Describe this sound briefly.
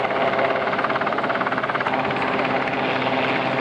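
Sea King helicopter hovering low, its rotor chopping in a rapid, steady beat over a constant engine drone.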